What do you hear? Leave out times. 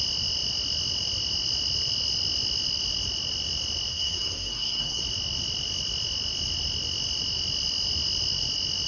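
Evening chorus of crickets: a faint, unbroken high trill at two steady pitches.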